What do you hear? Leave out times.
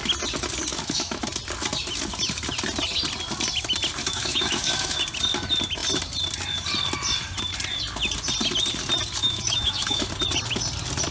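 A bowlful of Pekin ducklings feeding: many small ticks and scrabbles as bills peck feed and feet shuffle on the metal basin, with runs of quick, high peeps at one pitch several times.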